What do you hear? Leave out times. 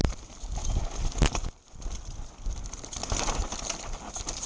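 Mountain bike descending a rough dirt trail at speed: a steady clatter and rattle of the bike over roots and stones, with tyres on dirt and frequent sharp knocks from hits on bumps.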